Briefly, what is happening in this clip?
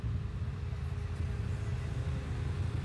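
Can-Am Maverick X3 engine running.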